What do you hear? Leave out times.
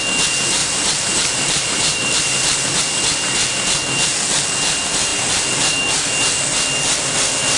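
Plastic bag-making machine with a rotary-arm wicketer running: a steady mechanical hiss with a constant high whine and a fast, regular beat.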